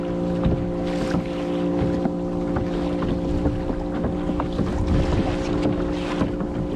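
A kayak moving through choppy sea water, with water splashing along the hull and wind on the microphone, over a steady motor hum.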